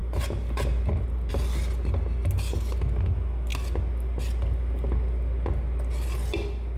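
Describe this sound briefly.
Wire whisk beating thick pancake batter in a metal bowl: irregular clinks and scrapes as the wires strike and drag along the bowl, over a steady low hum.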